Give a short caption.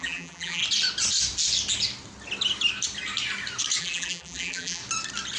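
A flock of budgerigars chattering.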